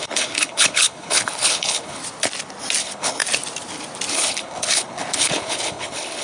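Small plastic hand scoop scraping and digging into damp clay on a plastic tarp. An irregular run of scrapes and tarp rustles, with a few sharp clicks near the middle.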